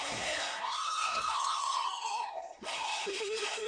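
Wrestling crowd shouting and cheering. One long drawn-out yell rises and falls in the middle, and a held shout follows near the end.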